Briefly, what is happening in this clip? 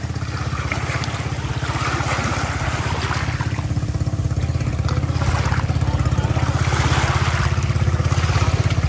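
Small waves washing over shore rocks and a driftwood log.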